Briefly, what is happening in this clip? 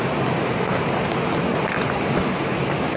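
Shallow stream running steadily over rocks, with a few sharp clicks and taps as large freshwater snail shells knock together while they are handled on a taro leaf.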